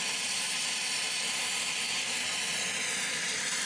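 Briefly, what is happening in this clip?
Brazing torch flame hissing steadily while a copper refrigerant-line joint is heated and brazed with silver brazing rod.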